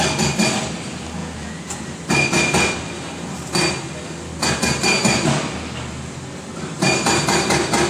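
Hammering on metal: rapid knocks with a ringing tone, in five bursts of several strikes each.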